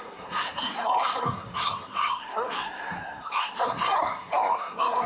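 A pack of dogs barking and yipping over one another, many voices at once in quick, irregular barks.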